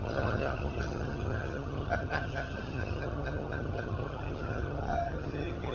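Tram running along its line, heard from inside the car: a steady low rumble with running noise and indistinct voices.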